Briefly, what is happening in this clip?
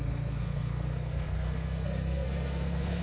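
Steady low rumble of a moving vehicle, heard while travelling along a street.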